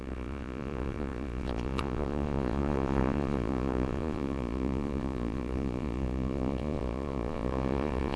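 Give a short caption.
Rail yard ambience: diesel locomotive engines running steadily in the yard, picked up by a camcorder's built-in microphone with poor sound quality.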